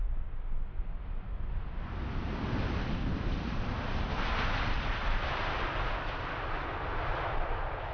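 KLM Boeing 787-9 jetliner on arrival, the roar of its GE GEnx-1B turbofans swelling from about two seconds in, loudest around the middle, then fading as it passes, over a steady low rumble.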